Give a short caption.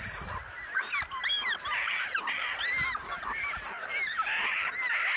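Din of a pelican and cormorant breeding colony: many birds calling at once, short overlapping calls running on without a break.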